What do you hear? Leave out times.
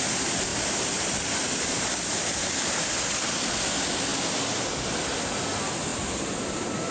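Waterfall and creek whitewater rushing.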